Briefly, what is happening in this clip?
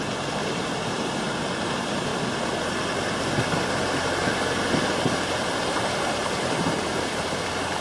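Land Rover Defender wading through a shallow river ford: its engine runs low under the steady rush of flowing water and the wash around its wheels, growing a little louder as it passes close by.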